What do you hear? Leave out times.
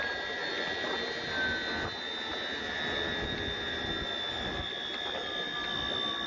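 Siemens SWT-2.3 wind turbine drivetrain heard from the open nacelle roof: a steady mechanical whine over wind rumble, with fainter tones gliding slowly down in pitch as the turbine's power and rotor speed drop during shutdown toward grid disconnection.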